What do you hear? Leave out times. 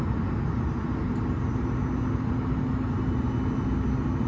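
Steady cabin noise inside a Boeing 737 MAX 8 descending to land: the rush of air past the fuselage and the drone of its CFM LEAP-1B turbofan engines.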